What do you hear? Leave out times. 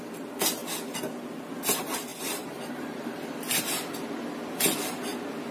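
Kitchen knife slicing a large red chilli on a cutting board.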